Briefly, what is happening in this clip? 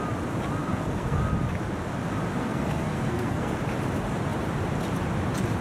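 Wind rumbling on the microphone over a steady outdoor background noise.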